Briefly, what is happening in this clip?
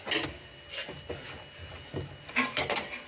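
Handling sounds at the washing machine's inlet hose fitting.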